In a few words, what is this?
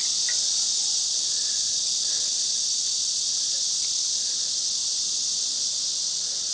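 cicada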